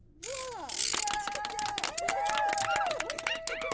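A few voices give an impressed 'ooh' that rises and falls, then long held cheering tones over fast hand clapping, as an audience reacting with delight.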